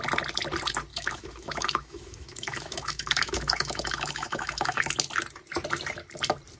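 A thin stream of tap water trickles into a plastic bucket while a regent parrot bathes on its rim. The bird flutters its soaked wings through the stream, making irregular splashes and spatters.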